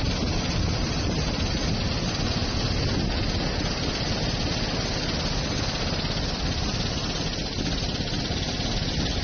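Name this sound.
surf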